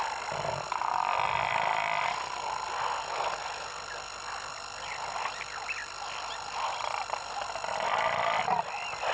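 Wild animal calls, loudest in two bouts about a second in and about eight seconds in, over a steady background hiss.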